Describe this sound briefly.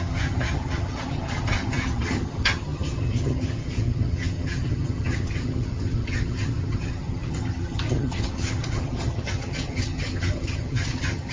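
Indoor shop ambience: a steady low hum with many small, irregular clicks and rustles.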